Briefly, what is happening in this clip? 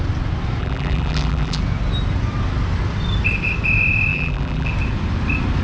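Street traffic: a steady rumble of passing road vehicles. Over it, a high-pitched beeping comes in runs of quick pulses, several times.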